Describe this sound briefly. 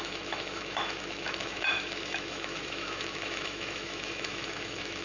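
Shallots, garlic and chilies sizzling steadily in hot oil in a wok, with sharp knocks of a spatula now and then.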